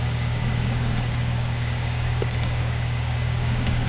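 Two computer mouse clicks in quick succession about two and a half seconds in, over a steady low electrical hum.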